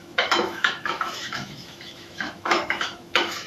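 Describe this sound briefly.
Metal spoon stirring a thick mustard-and-poppy-seed spice paste in a small steel bowl, with irregular clusters of scrapes and clinks against the bowl. A faint steady hum sits underneath.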